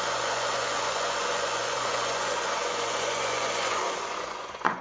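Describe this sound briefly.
Grizzly 1-inch belt sander running with a redheart wood block pressed against its belt, a steady sanding hiss over the motor's low hum.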